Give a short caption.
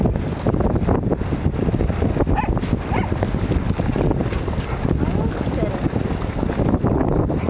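Heavy wind rumble on the microphone over splashing as a pack of dogs runs and wades through shallow sea water.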